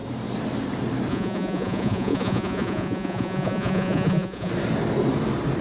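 Steady traffic noise on a city street, with vehicles running past, picked up by a reporter's open microphone. It cuts in suddenly a moment in as the live remote audio is switched on.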